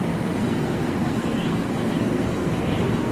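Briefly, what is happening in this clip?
Outdoor ambience under an approaching thunderstorm: a steady low rumble of background noise.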